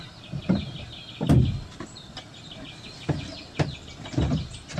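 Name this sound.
thuds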